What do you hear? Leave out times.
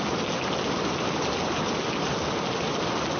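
Steady rain falling, a dense even hiss with an occasional louder drop ticking.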